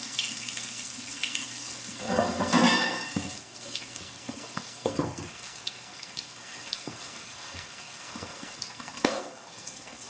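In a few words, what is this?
frying oil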